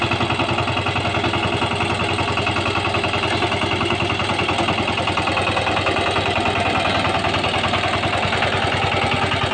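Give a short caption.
A VST Shakti 130 DI power tiller's single-cylinder diesel engine runs under load as its rotary tiller churns soil, with a rapid, even chugging beat.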